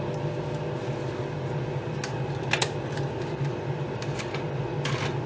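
Nail-table dust collector fan running with a steady low hum, with a few light clicks and taps scattered through it, the clearest a little past halfway and near the end.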